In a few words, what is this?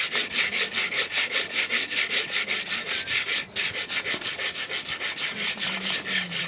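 wood scraping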